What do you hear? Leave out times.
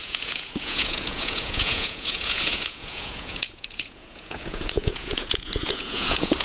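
Dry grass rustling and crackling as a hand sets a P2000 firecracker down in it.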